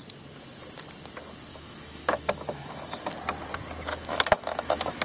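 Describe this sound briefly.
Scattered clicks and rattles of hand work on the plastic tail section of a Honda CBF125 motorcycle: a screwdriver turning a screw home.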